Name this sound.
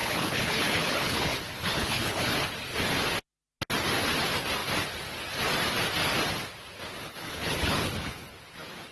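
wind noise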